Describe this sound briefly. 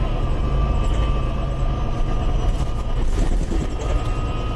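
MAN Lion's City articulated diesel bus with a Voith automatic gearbox, heard from inside the passenger cabin.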